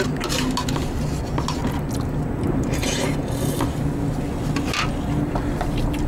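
Eating sounds at a table: chewing and sipping of pork bone soup, with scattered light clicks of a spoon and chopsticks against plastic bowls and one sharper click about five seconds in.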